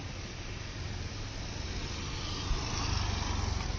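Road traffic noise: a steady low rumble as a vehicle passes, swelling in the second half, with one brief knock just before the loudest part.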